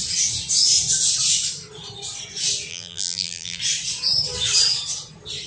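Budgerigars chattering: a continuous run of scratchy, rapid warbling chirps in short bursts, over a steady low hum.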